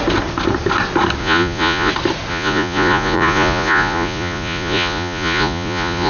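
Small plastic clicks and taps of a GoPro in its cage and the helmet's link-arm mount being handled and fitted together, with two louder clicks about half a second apart a little past three seconds in, then fewer.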